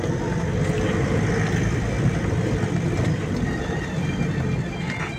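Steady engine and road noise of a vehicle driving, heard from inside its cabin.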